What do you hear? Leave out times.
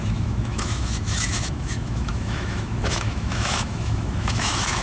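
A spade digging into dry, clumpy soil: several short scraping strokes of the blade.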